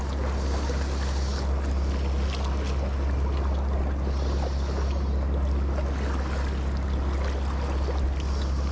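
Steady low rumble under an even wash of noise, with scattered small clicks and rustles of hands handling a spinning reel and soft-plastic lure.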